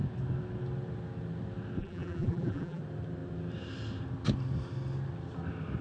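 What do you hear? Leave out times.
Steady low hum of an idling vehicle engine, with a few light knocks over it.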